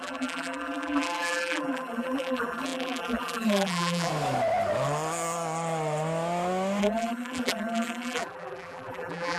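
Rally car engine at high revs, its pitch climbing and falling through gear changes and lifts, with a deep dip about four and a half seconds in before it climbs again. Near the end it cuts off abruptly to another car's engine, quieter.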